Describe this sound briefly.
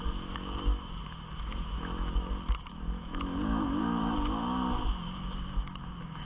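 Motocross bike engine revving hard, its pitch climbing and dropping again and again as the rider works the throttle and gears, with wind rumbling over the helmet-camera microphone. Scattered sharp clicks run through it.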